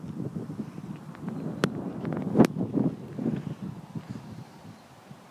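Low rumble of a class 43 InterCity 125 high-speed train dying away after it has passed the crossing, with wind on the microphone and a few sharp clicks about two and two-and-a-half seconds in.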